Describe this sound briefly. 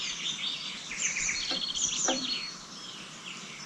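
Small birds chirping and twittering in rapid, high-pitched bursts that come and go, over a faint steady hiss.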